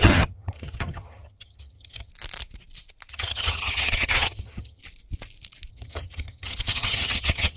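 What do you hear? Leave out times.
Hook-and-loop (Velcro) circles, hook side and loop side, ripped apart close to the microphone about a dozen times.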